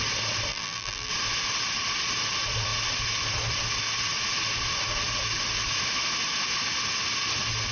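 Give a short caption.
Waterfall pouring into a rock plunge pool close by: a steady rush of falling water.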